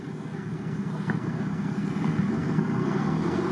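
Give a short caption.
Engine of a lifted off-road Lada Niva revving while the car is stuck nose-down on a steep bank.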